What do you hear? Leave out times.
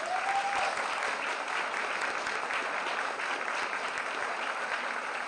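Audience applauding.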